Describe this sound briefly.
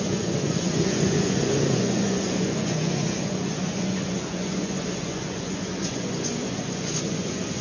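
Street traffic noise, with vehicle and motorbike engines running past.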